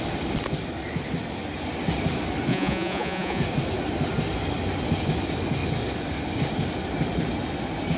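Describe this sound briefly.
Freight train of bogie oil tank wagons rolling past close by: a steady heavy rumble with a regular clickety-clack of wheels striking rail joints.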